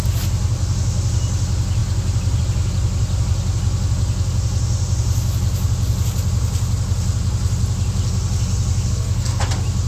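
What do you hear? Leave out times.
1965 Chevy C10 pickup's engine idling through its new mufflers, a steady, quiet exhaust rumble.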